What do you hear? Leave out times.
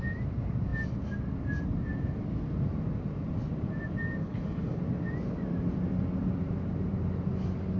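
Steady low road and engine rumble of a car driving, heard from inside the cabin.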